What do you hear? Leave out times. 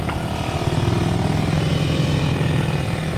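Small dirt bike engines running and revving as the bikes ride past, rising and falling in pitch.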